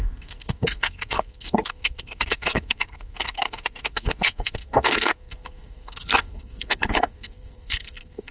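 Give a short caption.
Metal rods, screws and 3D-printed plastic parts of a 3D printer clicking and rattling as they are handled and pulled apart by hand. The clicks come irregularly in short clattering clusters, with quieter gaps.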